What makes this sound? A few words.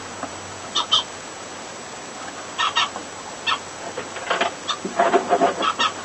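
lovebird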